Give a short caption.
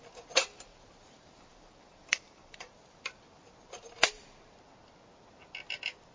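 Small metal clicks and clinks of a hurricane lantern being handled as its globe is lifted and it is lit: scattered sharp ticks.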